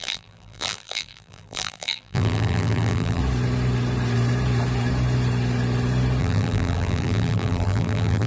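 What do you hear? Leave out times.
A short run of sharp, irregular knocks.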